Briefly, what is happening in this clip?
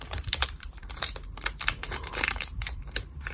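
Foil trading-card booster pack wrapper crinkling and tearing as it is pulled open by hand, with irregular crackles throughout.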